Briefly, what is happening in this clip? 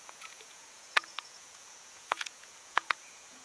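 Steady high-pitched insect chorus.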